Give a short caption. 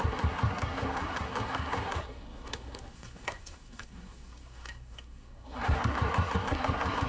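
Electric sewing machine stitching binding down through quilted fabric in three short runs with pauses between, the last run the loudest, the needle going at a slow, even pace.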